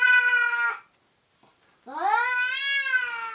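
Cats caterwauling: long, drawn-out yowls traded between a house cat and a stray, typical territorial yowling between rival cats. One yowl ends about half a second in. A second rises and falls from about one and a half seconds in, and a fainter call follows near the end.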